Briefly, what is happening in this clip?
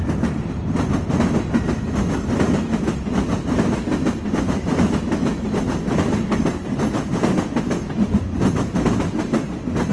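Freight train cars rolling past close by: a steady rumble of steel wheels on the rails with a continuous clickety-clack from the wheels crossing the rail joints.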